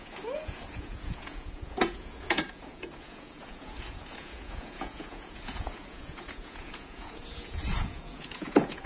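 Crickets chirping steadily in a high, evenly pulsing trill, with a few sharp snaps and rustles of leafy stems being handled.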